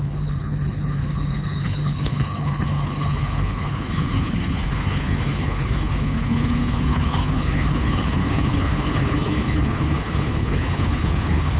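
Interior running noise of an Alstom NS-93 rubber-tyred metro train pulling away: a low rumble and a motor whine that slowly rise in pitch and loudness as the train gathers speed.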